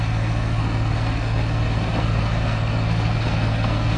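Kubota KX080 excavator's diesel engine running under load while its hydraulic vibratory plate tamper shakes a wooden trellis post down into the soil: a steady, loud, low drone with a fast buzzing vibration.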